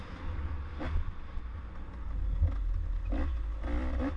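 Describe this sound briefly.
ATV engine revving up and easing off again and again as the quad is ridden over a dirt trail, with a heavy rumble of wind and bumps on the microphone.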